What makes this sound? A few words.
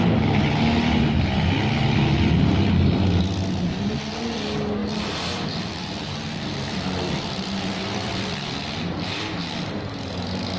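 car engine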